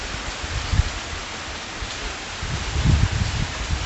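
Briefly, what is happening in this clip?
Steady hiss of light rain outdoors.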